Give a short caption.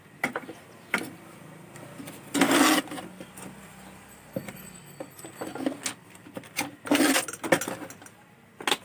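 Scattered clicks and handling noises at a soldering bench while a switching regulator is desoldered from a TV power-supply board.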